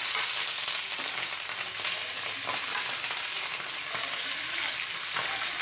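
Small whole hilsa fish, coated in salt and turmeric, sizzling in hot mustard oil in a frying pan as they are laid in one after another. A steady hiss with scattered sharp pops and clicks.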